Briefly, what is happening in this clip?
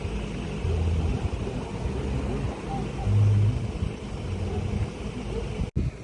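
Low, uneven rumble of an idling vehicle engine mixed with wind on the microphone, with faint voices.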